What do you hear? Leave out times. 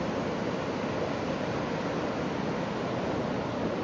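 Ocean surf breaking and washing along the shore, an unbroken, even sound with no single waves standing out, mixed with some wind.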